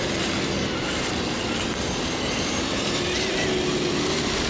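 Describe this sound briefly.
Axial SCX10 III 1/10-scale RC crawler's brushless motor and geared drivetrain whining, the pitch rising and falling as the throttle is worked.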